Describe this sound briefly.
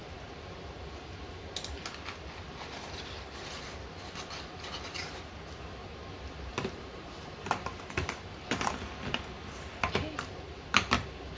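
Aluminium lotion-bar tins being closed: screw-on lids scraping as they are threaded on, and light metal clicks as the tins are set down and stacked.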